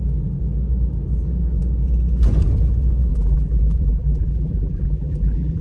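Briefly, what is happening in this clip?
Steady low rumble in the cabin of an Airbus A319 with its IAE V2500 engines running on the ground before takeoff.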